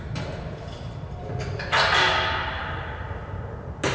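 Steel locking pin being pulled out of the stainless-steel auger feeder's frame. A few light metal clicks, then about halfway through a sudden metallic scrape that rings on and fades away.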